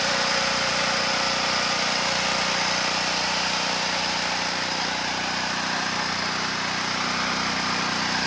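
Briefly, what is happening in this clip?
Apollo AEG8000XE gasoline generator's engine running steadily at an even speed, with a thin high whine over the engine note.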